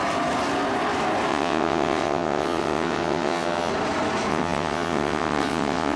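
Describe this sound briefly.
A pack of dirt-track race trucks' engines running hard at once, many engine notes overlapping and rising and falling as the trucks lap the track.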